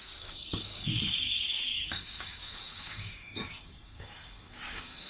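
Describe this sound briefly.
A hand pressing and kneading soft dough in a stainless steel bowl, with a few faint knocks against the bowl, under a steady high-pitched trill.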